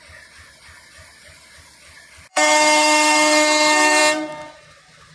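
Diesel locomotive air horn: one long, loud blast of about two seconds starting abruptly halfway through, then dying away. Before it, a low diesel engine rumble.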